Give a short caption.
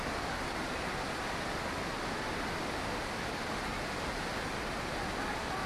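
Iguazu Falls: the steady, loud rush of a huge volume of water falling and churning, unbroken throughout.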